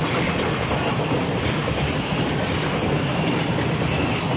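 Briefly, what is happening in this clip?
Container freight train hauled by an electric locomotive passing at speed over a level crossing.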